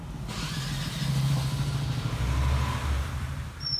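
A motor vehicle's engine passing nearby: a steady low hum swells to its loudest about two and a half seconds in, then fades near the end.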